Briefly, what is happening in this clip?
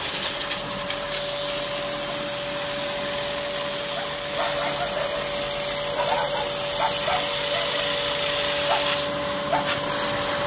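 A pressure washer runs with a steady whine and a loud spray hiss.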